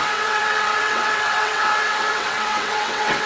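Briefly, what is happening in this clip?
Handheld hair dryer running steadily on its highest setting: a constant rush of air with a steady motor whine.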